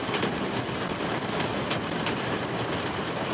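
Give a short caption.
Heavy rain drumming steadily on the roof and windows of a vehicle, heard from inside the cab, with scattered sharp individual hits.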